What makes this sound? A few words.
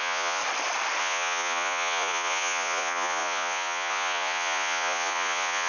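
sea waves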